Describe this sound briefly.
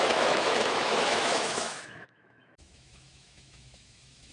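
Car tyre rolling over and crushing crunchy snacks on asphalt: bursts of crunching and cracking, in several separate clips.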